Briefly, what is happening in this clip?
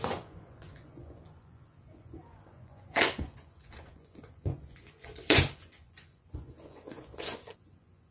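Seal stickers on a cardboard smartphone box being slit with a utility knife and peeled off, giving about five short, sharp tearing and scraping sounds.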